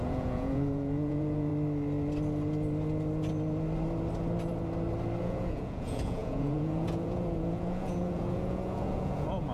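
Can-Am Maverick X3 Turbo RR's turbocharged three-cylinder engine pulling the side-by-side along a dirt track, its pitch climbing slowly, dipping briefly about five and a half seconds in, then climbing again. Occasional sharp ticks over the engine.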